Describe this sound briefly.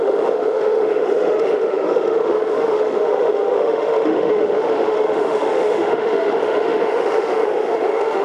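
Radio-controlled scale model trucks running on a hard indoor track: a steady mechanical whir with scraping and rattling, unbroken throughout.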